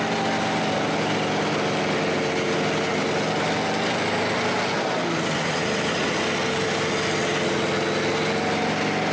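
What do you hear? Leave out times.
Snowmobile engine running steadily under way while towing a sled.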